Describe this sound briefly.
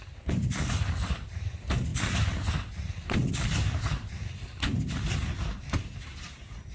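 Black-powder cannons firing a salute.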